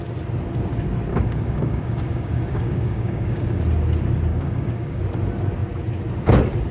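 Steady low motor rumble running throughout, with one sharp knock about six and a half seconds in.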